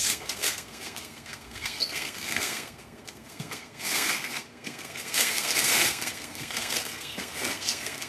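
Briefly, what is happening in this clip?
Wrapping paper being torn open and crumpled by hand: irregular ripping and rustling strokes that come and go throughout.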